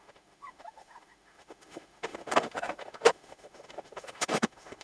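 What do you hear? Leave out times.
Plastic front casing of a split air conditioner's wall-mounted indoor unit being fitted back on by hand: scattered light clicks and rattles.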